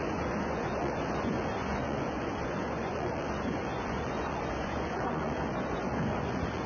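Fast-flowing floodwater rushing steadily, an even noise with no breaks.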